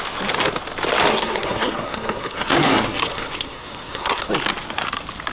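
Red deer hinds crowding and feeding from a bucket of sugar beet pellets: irregular rustling and crunching, with a few short calls among the herd.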